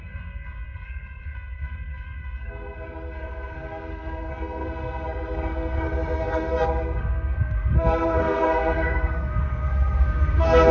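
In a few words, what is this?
train horn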